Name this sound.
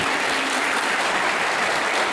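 audience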